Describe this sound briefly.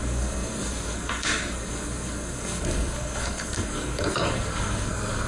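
Scattered light clicks and snaps of a CPU cooler being unlatched and pulled off a motherboard by a gloved hand, over a low hum.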